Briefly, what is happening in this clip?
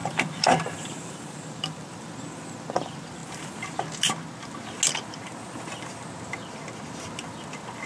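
Scattered clicks and light knocks of wires and insulated spade connectors being handled on a stair lift's sealed battery pack, with a few sharper clicks.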